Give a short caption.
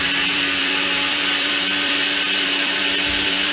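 A series of sharp clicks and knocks as a single-serve bullet-style blender cup is handled and set onto its base.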